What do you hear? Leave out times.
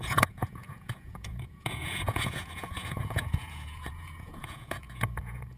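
Action camera being handled and mounted inside a car: irregular knocks, bumps and rubbing on the microphone, over a steady low hum.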